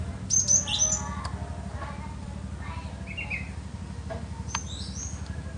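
Caged gelatik songbird giving short, sharp, high-pitched chirps. A quick cluster of them comes about half a second in, a brief lower note around three seconds, and another cluster near five seconds.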